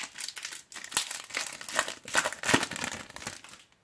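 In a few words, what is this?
card pack wrapper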